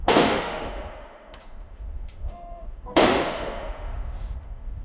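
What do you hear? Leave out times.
Three-round pistol salute fired into the air by a four-man honour guard.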